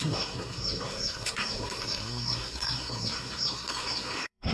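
Chickens clucking among quick high downward chirps repeating several times a second. Near the end the sound cuts out for a moment and a loud engine takes over, running close by.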